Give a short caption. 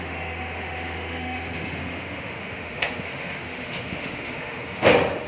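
Diesel engines of an excavator and a dump truck running steadily, with several clanks as a bucketload of soil and rock is dumped into the truck's steel bed.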